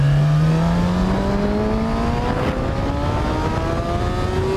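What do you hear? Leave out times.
Motorcycle engine at speed on a race track, with wind rushing over the microphone.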